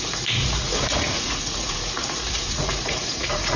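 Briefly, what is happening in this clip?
Atta donut deep-frying in sunflower oil: a faint, steady sizzle of bubbling oil, with a few sharp pops.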